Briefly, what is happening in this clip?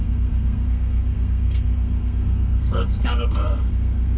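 The crane's diesel engine running steadily, heard from inside the operator's cab.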